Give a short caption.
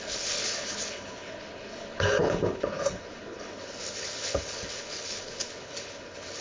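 Metal pot and dishes clattering.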